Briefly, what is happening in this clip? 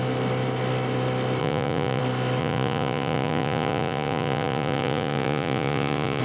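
Small outboard motor running steadily, pushing the boat along at a constant low speed, with a slight shift in its tone a few times.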